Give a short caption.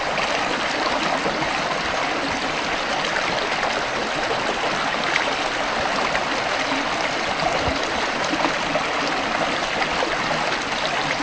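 A mountain stream running steadily, a constant even rush of water.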